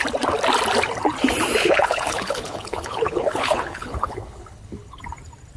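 Kayak paddling: water splashing and trickling off the paddle blades and rippling along the hull. It fades to faint lapping about three and a half seconds in.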